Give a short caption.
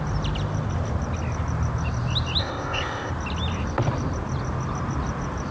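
Outdoor ambience: scattered short bird chirps over a low steady hum.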